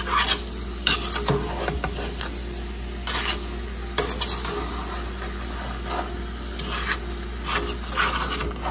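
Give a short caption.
A wooden spatula stirring sugared mixed berries in a metal pot, with irregular scraping and rubbing strokes against the pot's sides and bottom. A steady low hum runs underneath.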